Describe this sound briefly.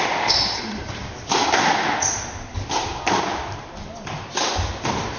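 A squash rally.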